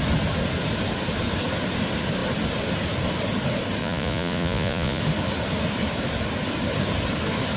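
Wide waterfall pouring over a rock ledge into a pool: a steady, even rush of falling water.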